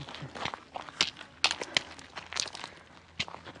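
Footsteps on a gravel track, about two steps a second.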